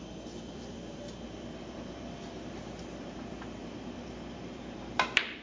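Pool shot: near the end, three sharp clicks come within about half a second, as the cue tip strikes the cue ball and the billiard balls click together. A steady room hum runs underneath.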